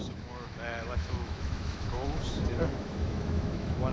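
Wind buffeting an action-camera microphone on a moving chairlift, a steady low rumble throughout, with snatches of indistinct talking over it.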